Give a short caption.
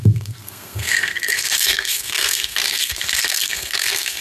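Close-miked chewing of crusty baguette, with crunches and crackles, over the sizzle of a steak on a hot stone grill.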